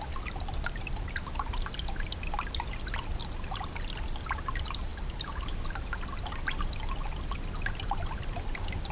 water stream, Dletovo forest, Klana region.
Croatia, 26 August, 19:30